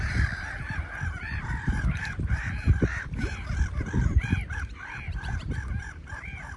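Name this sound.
waterbird flock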